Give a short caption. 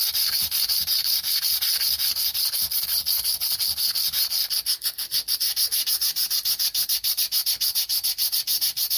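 Sandpaper rubbed by hand along the rusty steel wire of an old mouse trap, scraping in quick, even back-and-forth strokes to take off the rust.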